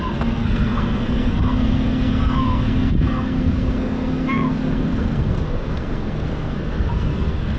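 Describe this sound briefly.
Tabby stray cat giving a string of short meows, about ten over the stretch, while it is petted and patted on the back.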